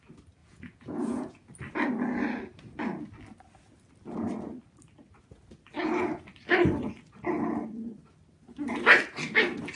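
Six-week-old Havanese puppies growling and yapping at each other while they play-fight, a string of short growls and yaps, loudest near the end.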